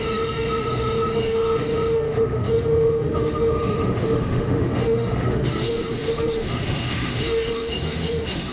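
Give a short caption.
Kawasaki R211A subway cars rolling slowly on curved track, their steel wheels squealing in a steady high tone that swells and fades, over a low rumble.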